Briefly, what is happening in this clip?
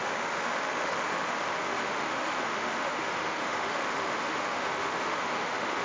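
Paramotor engine and propeller running steadily at cruise in flight, a loud continuous drone whose pitch drifts slightly.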